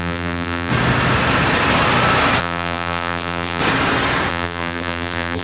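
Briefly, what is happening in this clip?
Amtrak P42 diesel passenger locomotive approaching: two long air-horn blasts.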